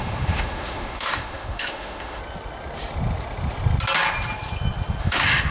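Metal swing set frame clanking as it is shaken and pulled by hand: one sharp clank a little under one and a half seconds in, a lighter one soon after, then two louder, longer rattling clanks in the second half.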